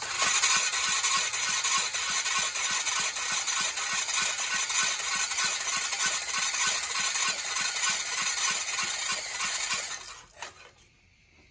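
1998 10 HP Briggs & Stratton L-head generator engine being cranked over by its starter for about ten seconds with a compression gauge fitted, turning over fast and evenly with a steady whir. It is cranking with no compression at all, which points to a bad valve seat or a blown head gasket.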